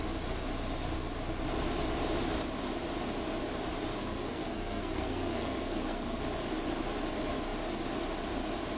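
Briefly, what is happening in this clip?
Steady air noise of a paint spray booth's ventilation running, with the hiss of a compressed-air spray gun spraying paint.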